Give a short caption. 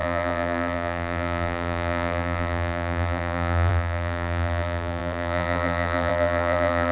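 Mercedes-Benz concrete mixer truck's diesel engine running.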